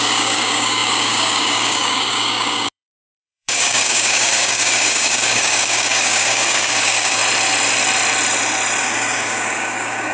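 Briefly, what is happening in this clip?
Combine harvester running steadily while harvesting and unloading rice.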